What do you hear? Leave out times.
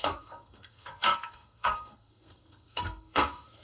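Metal clinking and knocking as a Honda Z50's exhaust pipe is worked into place against the engine and its mounting bolt. There are several sharp clinks with brief ringing.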